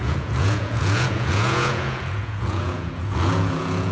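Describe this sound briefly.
Monster truck engine revving hard in repeated bursts.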